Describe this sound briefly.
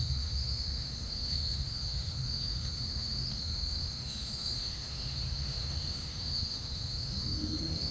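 A steady, high-pitched chorus of crickets trilling without a break, over a faint low rumble.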